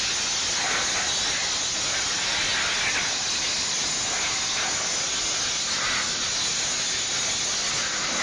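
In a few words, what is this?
steam cleaner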